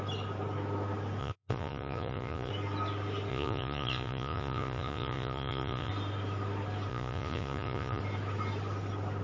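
Outdoor ambience: a steady low hum with faint bird chirps, a few of them about two and a half to three and a half seconds in. The sound cuts out for a split second just before one and a half seconds in.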